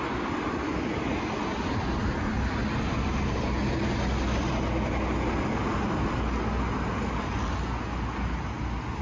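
Road traffic: a car passing along the street, a low rumble of tyres and engine that swells toward the middle and then fades away.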